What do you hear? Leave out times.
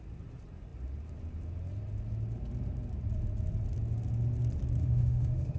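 Car engine and tyre noise heard from inside the cabin.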